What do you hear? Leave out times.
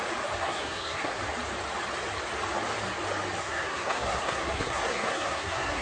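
Fast, deep creek in high spring flow, a steady rush of water.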